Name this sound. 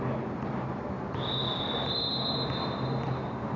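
whistle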